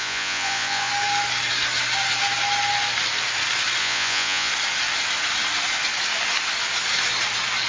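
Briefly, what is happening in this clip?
Several battery-operated TrackMaster toy trains running on plastic track: a steady whir of their small motors and rattling of wheels over the track.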